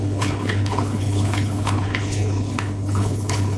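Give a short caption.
Metal spoon pressing and scraping a crumbly kunafa-and-nut filling into a silicone mold cavity: faint scattered clicks and scrapes.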